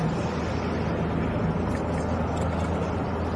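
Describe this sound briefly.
Steady low machinery hum with a hiss over it, with a few faint clicks as the saw blade's locking nut is worked by hand.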